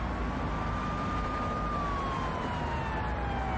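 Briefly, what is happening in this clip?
An emergency-vehicle siren wailing. Its pitch climbs quickly, holds high.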